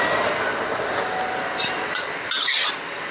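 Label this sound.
wok spatula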